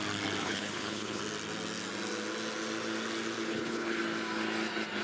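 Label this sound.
vehicle engine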